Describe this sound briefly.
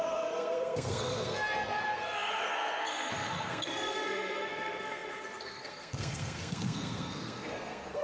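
Indoor volleyball rally in a large echoing sports hall: the ball is struck a few times with sharp hits, and players call out to each other. Short high squeaks come from shoes on the hall floor.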